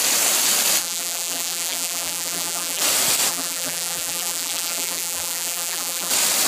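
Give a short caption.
Thin waterfall spilling over a rock ledge and splashing onto the rocks below, running low: a steady, even hiss of falling water.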